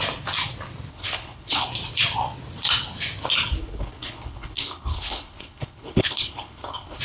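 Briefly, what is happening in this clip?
A person chewing a mouthful of rice and fish curry, with many short wet mouth clicks and lip smacks in an irregular run and a few louder smacks scattered through.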